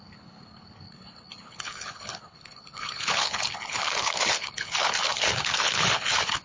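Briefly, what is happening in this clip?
Plastic packaging crinkling and tearing in three loud stretches, each starting and stopping sharply, with a faint steady insect trill behind.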